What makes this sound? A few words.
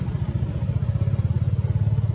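engine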